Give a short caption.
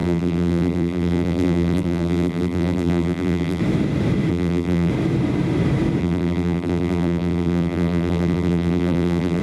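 Steady cabin noise of a Boeing 737-8200 on descent: an even roar of engines and rushing air, with a faint steady high tone running through it.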